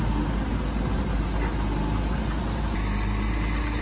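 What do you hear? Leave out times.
Heavy machinery diesel engine running steadily.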